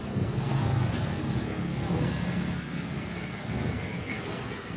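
Motorcycle engine running at low speed with road noise, and another motorcycle passing close by near the end.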